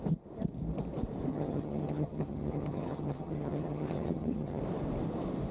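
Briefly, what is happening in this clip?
Vintage Sóller railway train running along the track: a steady rumble of wheels on rail, with scattered clicks and knocks.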